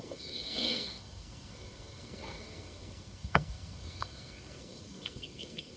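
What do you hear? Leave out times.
Young chickens peeping faintly in short high cheeps.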